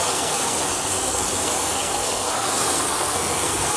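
Oil sizzling steadily in an open pressure cooker, where onions, tomatoes and green chillies are frying under a heap of fresh gurigaku leaves that has just been added.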